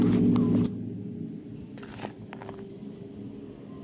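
A steady low drone stops abruptly about a second in. After it, a bare hand rakes through damp leaf-mould worm bedding in a plastic tray, with faint rustles and small scrapes and clicks.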